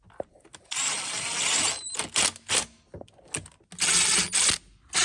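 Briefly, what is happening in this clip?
Plastic air-intake duct and its rubber boot being handled and worked into place over the engine, with scattered clicks and rubbing.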